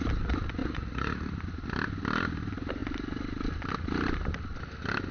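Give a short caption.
Off-road dirt bike engine running at low trail speed, with scattered knocks and rattles as it rides over a rough forest track.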